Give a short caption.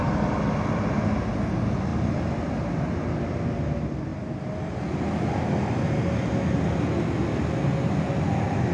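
Road traffic.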